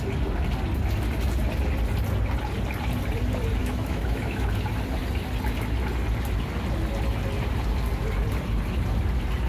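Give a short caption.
Hot oil in a stainless-steel deep fryer sizzling steadily with many small crackles as battered chicken pieces fry in it.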